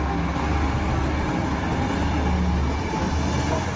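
Caterpillar 345C L hydraulic excavator's diesel engine running under load while it digs rock, a steady low rumble.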